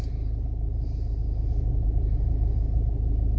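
A car's engine idling, heard as a steady low rumble inside the cabin.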